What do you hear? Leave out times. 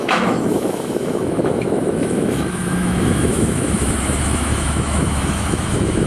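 Diesel engines of a tipping dump truck and a CAT 320D excavator running, their pitch stepping up and down as they rev and ease off.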